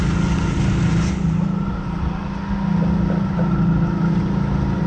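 Outboard engine of a centre-console boat running steadily at trolling speed, a low even drone.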